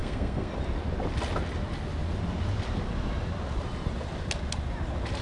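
Wind rushing over a bicycle-mounted camera's microphone, with the low rumble of the bike rolling along the paved lane, during a ride. Two brief light ticks come about three-quarters of the way through.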